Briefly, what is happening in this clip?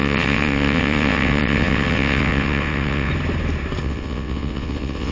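Dirt bike engine running under throttle on a dirt trail, heard close up from the rider's own bike, with wind and trail noise.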